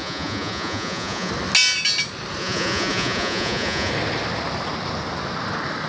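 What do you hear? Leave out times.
Steady noise of road traffic, broken by about four sharp, ringing metal clanks of steel tyre levers striking a truck wheel's steel rim as the tyre is levered off for a puncture repair.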